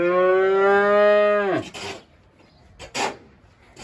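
A young Simmental heifer moos once: one long call that rises in pitch at the start, holds steady for nearly two seconds and breaks off. Two short noisy sounds follow near the end.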